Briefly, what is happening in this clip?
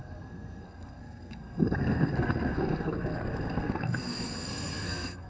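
Underwater ambience heard through a camera housing, with scuba regulator breathing.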